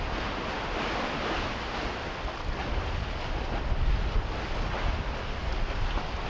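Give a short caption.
Wind buffeting the microphone in gusts over sea waves washing against concrete breakwater blocks, the water noise swelling up several times.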